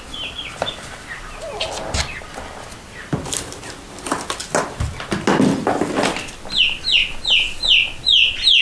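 Young chicks peeping: a few short, high, falling peeps near the start, then a quick run of about seven, roughly three a second, near the end. Between them come scattered clicks and a couple of louder rustles.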